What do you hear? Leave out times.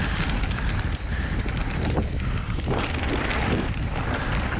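Wind buffeting an action camera's microphone during a mountain-bike descent on a dry dirt trail, over the steady rumble of tyres rolling on dirt and loose gravel, with small clicks and rattles from the bike.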